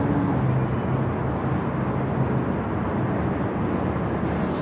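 Steady rumble of passing motor vehicles, with a brief high hiss near the end.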